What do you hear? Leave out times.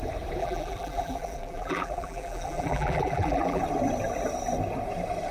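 Muffled underwater sound of scuba diving.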